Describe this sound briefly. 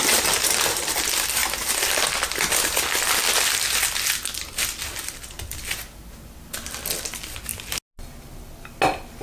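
Kitchen prep sounds.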